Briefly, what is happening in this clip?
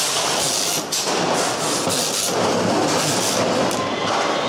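Continuous clatter and clicking of plastic and metal parts as a pachinko machine's frame and covers are pried apart and handled. A thin high machine whine that slowly drifts up and down in pitch runs on and off underneath.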